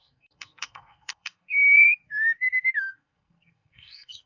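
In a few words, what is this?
songbird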